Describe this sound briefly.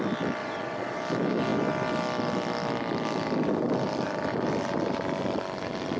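Scale model NDN Firecracker flying overhead: a steady propeller-driven engine drone with a slight drift in pitch.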